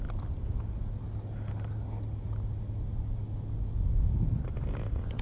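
Wind rumbling steadily on a body-worn camera microphone. A single sharp click comes right at the start, and light ticks and rustles are scattered from about five seconds in.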